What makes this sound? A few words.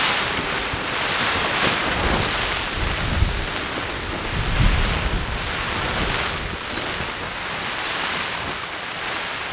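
rain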